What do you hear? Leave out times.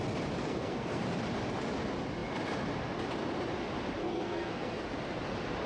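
Sotetsu electric commuter train running close by on the station tracks.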